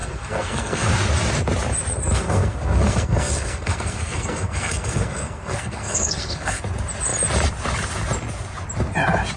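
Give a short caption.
Camouflage fabric seat cover being pulled, stretched and tucked over a truck seat: irregular rustling and handling with scattered knocks and thumps, and a few short murmured vocal sounds.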